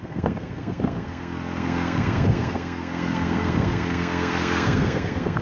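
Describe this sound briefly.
Auto-rickshaw engine running steadily at speed.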